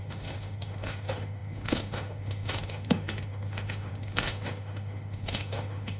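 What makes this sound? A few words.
slime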